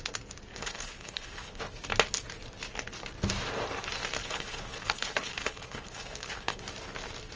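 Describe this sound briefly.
Yellow-dyed gym chalk pebbles and powder squeezed and crushed by hand: a continuous, irregular crunching and crackling with the odd sharper crack.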